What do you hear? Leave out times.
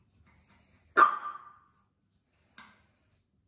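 A dog barking off and on.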